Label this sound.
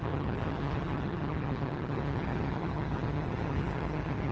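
traffic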